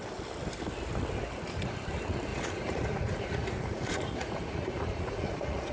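Bicycle rolling along a paved path: a low rumble with scattered rattling clicks and one sharp click a little past the middle.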